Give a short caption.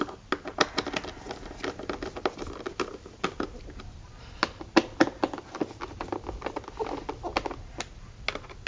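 Hand screwdriver driving screws into the plastic heater-core housing of a Chevrolet Silverado HVAC box.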